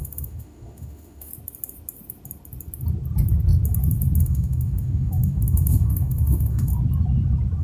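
Car interior road and engine noise picked up by a dashboard-mounted phone: a low rumble that gets clearly louder about two and a half seconds in. Faint, irregular light clicks sound over it.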